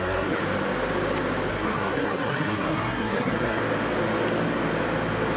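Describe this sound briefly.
Steady, loud hum and hiss of constant background machine noise, with a faint steady whine running through it; a couple of faint light clicks.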